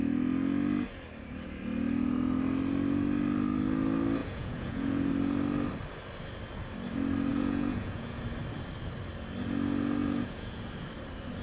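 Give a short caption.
Honda XR 250 Tornado's single-cylinder engine, heard from the rider's seat.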